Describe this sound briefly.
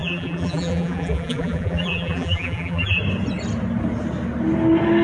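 Outdoor background noise fading in after a brief silence, with small birds chirping repeatedly.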